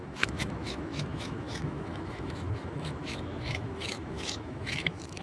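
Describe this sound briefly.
Marker pens being handled and set down on asphalt: a string of light clicks and scrapes as they tap against each other and the ground.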